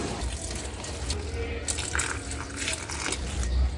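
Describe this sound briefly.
Water pouring from a plastic watering can onto the soil of potted plants.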